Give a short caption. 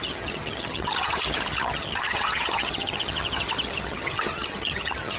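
Birds chirping and trilling over a steady outdoor hiss, with scattered short splashes from rhesus macaques wading in a shallow pool. A quick rapid trill comes and goes several times.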